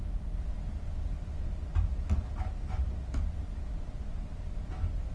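A handful of faint light clicks and taps, most of them about one and a half to three and a half seconds in, over a low steady room rumble: small handling noises of hands and a wire tool against a cardboard model rocket body tube while a glued patch is held in place.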